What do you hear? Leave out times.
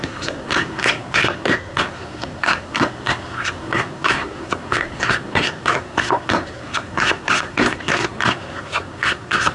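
A tarot deck being shuffled overhand by hand.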